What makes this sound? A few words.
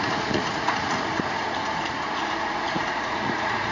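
truck engine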